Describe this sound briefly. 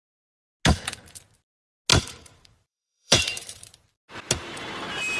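A meat cleaver chopping meat on a wooden block.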